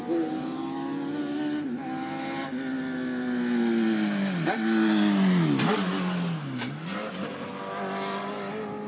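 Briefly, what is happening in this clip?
Legend race cars, driven by Yamaha motorcycle engines, running at high revs as they pass close by. Engine pitch drops sharply as each car goes past.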